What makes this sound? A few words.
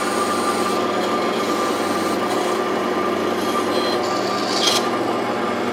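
bandsaw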